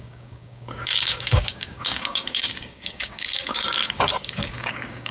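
Plastic parts of a small mini Stomper 4x4 toy truck clicking and crackling as it is handled in the fingers, a quick irregular run of small clicks and snaps starting about a second in.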